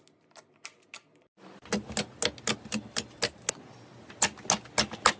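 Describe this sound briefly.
Glossy slime being squeezed and pressed by hand, giving a run of small sharp clicking pops.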